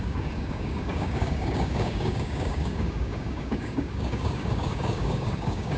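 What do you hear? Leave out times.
Cars of a Norfolk Southern mixed freight train, mostly tank cars and covered hoppers, rolling steadily past at close range: steel wheels running on rail, making an even, unbroken noise strongest in the low range.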